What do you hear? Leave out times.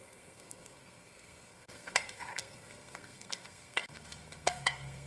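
Small screws and a cooling fan duct being fitted into a cast motor end bell: scattered metal clicks and clinks after a quiet start.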